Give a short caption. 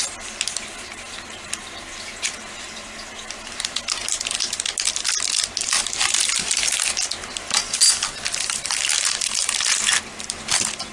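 Plastic wrapper of a block of polymer clay crinkling and tearing as it is opened and handled. It comes in three long stretches of crackling with quieter pauses between.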